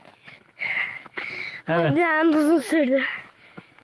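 A person's voice saying 'evet' (yes) in a drawn-out, wavering tone, preceded by a couple of short breathy noises.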